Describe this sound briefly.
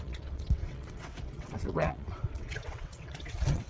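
Wet handling of a skinned rabbit carcass over bowls of water: dripping and small splashes. A few short sharp clicks stand out.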